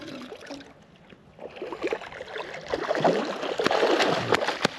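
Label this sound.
fish splashing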